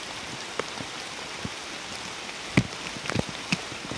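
Steady rain falling on the forest canopy and undergrowth: an even hiss with scattered sharper, closer hits, the loudest a little under three seconds in.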